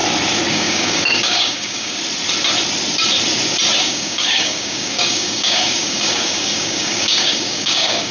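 Sea cucumber and vegetables sizzling and steaming in a hot wok, with a metal spatula clanking and scraping against the wok about ten times at irregular intervals.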